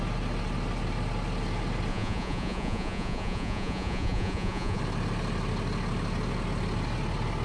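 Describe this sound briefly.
Scania G400's diesel engine idling steadily at low revs, a low even hum.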